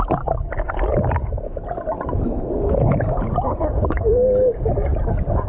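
River water splashing and gurgling close by as people move through it, dense and irregular throughout, with brief muffled voice sounds.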